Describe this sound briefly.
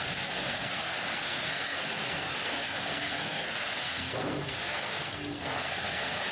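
Caterpillar 345C excavator's diesel engine running under load with its hydraulics, while the demolition grapple rakes and grips tangled scrap metal and rebar: a continuous metallic scraping and clattering.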